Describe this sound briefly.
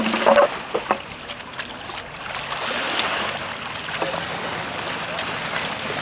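Outdoor riverbank ambience.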